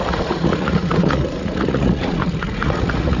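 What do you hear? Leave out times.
Specialized Turbo Levo electric mountain bike riding down a dirt forest trail: a steady rumble of tyres on the ground and rushing air, broken by frequent irregular clatters and knocks of the bike over roots and bumps.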